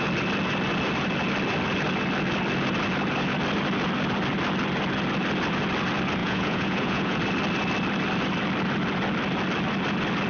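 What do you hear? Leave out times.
Web-fed rotary printing press running: a loud, steady mechanical din with a constant low hum and a thin high whine that comes and goes.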